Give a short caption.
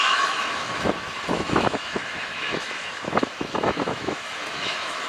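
Passenger coaches of a steam-hauled train running away around a curve.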